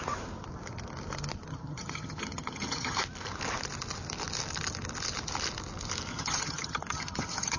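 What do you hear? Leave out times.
Wood bonfire crackling.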